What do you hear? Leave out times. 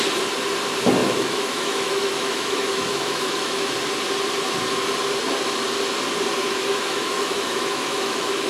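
A steady droning hum holding two even tones under a wash of noise.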